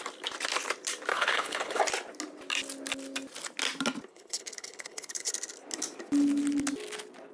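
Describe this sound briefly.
Cardboard box and packaging being opened.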